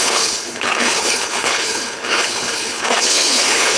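A person chewing crunchy honeycomb toffee with closed lips: soft, irregular crunches and crackles, with a louder hiss a little after three seconds.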